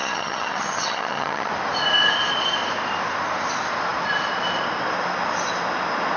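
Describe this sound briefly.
A TTC Flexity Outlook streetcar rolling along the track toward the camera, its steel wheels squealing on the rails in short, high-pitched tones.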